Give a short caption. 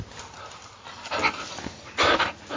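A dog making a few short, sharp sounds.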